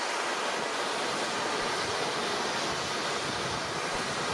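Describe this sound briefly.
Several ground firework fountains burning at once, a steady hissing rush of spraying sparks that grows a little louder as more fountains join.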